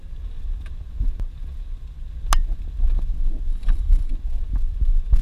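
Suzuki Jimny driving slowly on a dirt road, heard from inside the cabin: an uneven low rumble and thumping from the body and suspension over the rough track. A few sharp clicks or knocks land here and there, the loudest about two seconds in.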